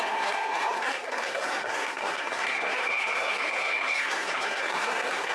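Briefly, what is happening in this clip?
Audience of schoolchildren and adults clapping steadily. A few voices call out in short held cries over the applause.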